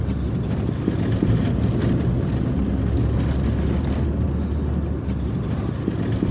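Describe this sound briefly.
Steady engine and road rumble inside a moving car.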